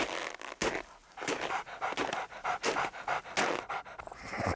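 Dog panting in quick, even breaths, about two to three a second, starting just after the start and stopping shortly before the end.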